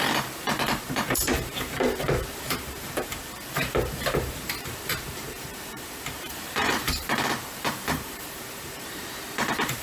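Small clicks, taps and light knocks of a Tasco 999VR tabletop telescope being handled as its tube is set onto the pillar mount and fitted, coming in scattered clusters with quiet gaps between.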